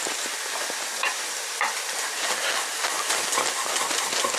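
Chicken breast sizzling steadily on a hot grill pan, while a chef's knife knocks twice on a wooden chopping board and then chops spring onion in quick strokes from about halfway in.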